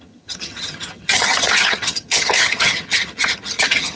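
Paper banknotes and a clear plastic cash-envelope pouch rustling and crinkling as bills are handled and slid into the pouch, starting about a second in and going on in irregular bouts.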